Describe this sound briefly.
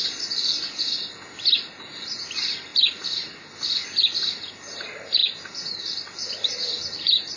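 Small songbirds calling: a busy run of short high chirps, thinning out.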